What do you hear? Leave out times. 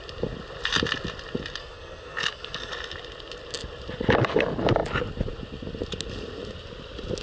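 Muffled underwater sound from a camera in a river current: a steady hum with scattered sharp clicks and knocks.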